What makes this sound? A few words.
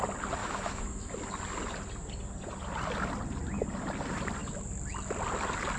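wading footsteps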